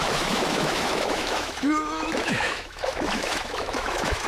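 Water splashing as a white sturgeon, held by the tail in shallow water, thrashes at the surface. A short wordless voice sounds about two seconds in.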